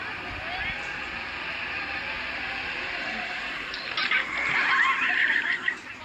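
People's high-pitched shrieks and laughter break out about four seconds in and stay loud to the end, over a steady background hiss.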